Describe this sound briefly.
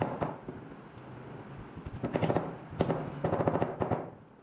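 A hammer tapping rapidly on metal pins set through a wooden knife handle, fixing the handle scales to the tang.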